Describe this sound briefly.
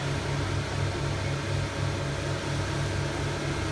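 Motorboat engine running steadily at cruising speed, a low even drone, over the rush of the churning wake and wind.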